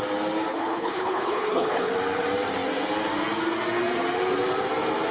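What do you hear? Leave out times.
MotoGP racing motorcycle engine accelerating hard out of a corner. Its high-revving note climbs in pitch and drops back again and again as it shifts up through the gears.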